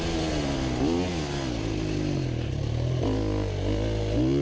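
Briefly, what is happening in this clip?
125cc two-stroke motocross bike ridden hard.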